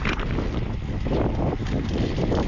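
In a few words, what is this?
wind noise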